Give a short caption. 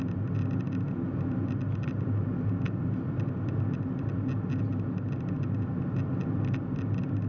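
Low, steady drone inside a jet airliner's cabin at cruise altitude: jet engine and airflow noise through the fuselage.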